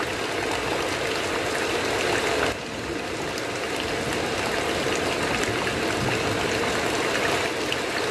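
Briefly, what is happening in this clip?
Heavy rain falling steadily, an even hiss of water.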